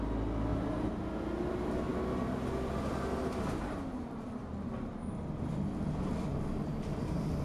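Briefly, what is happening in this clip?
Diesel engine of a Dennis Dart SLF bus with Alexander Enviro 200 body, heard from inside the saloon and driven hard.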